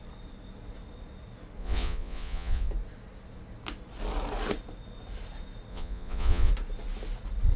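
Utility knife slicing through packing tape along the seam of a cardboard case, in several short scraping strokes, with dull bumps of the box being handled and turned on the table.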